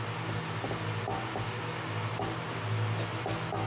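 Irregular light taps of a fingertip dabbing on a silver-plated metal tray, each with a short ring, over a steady low hum.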